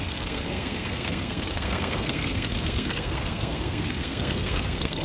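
Flames roaring steadily with a fine crackle over a deep rumble.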